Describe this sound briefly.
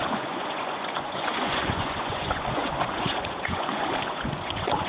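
Rushing, splashing water of a shallow river rapid slapping against a kayak's hull, with wind buffeting the microphone and a few dull knocks.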